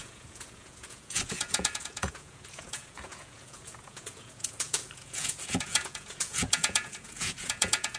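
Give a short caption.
A large kitchen knife chopping soft cooked greens on a round wooden chopping board, in irregular runs of knocks.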